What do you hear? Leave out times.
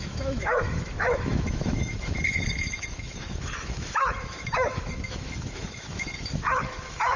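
Search dog barking: about eight short, sharp barks, each dropping in pitch, coming in twos and threes with gaps between.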